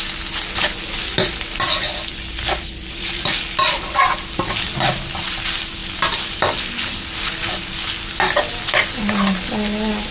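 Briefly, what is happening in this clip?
Minced pork and chili paste sizzling in a wok while being stir-fried, with a metal spatula scraping and clinking against the wok at irregular moments.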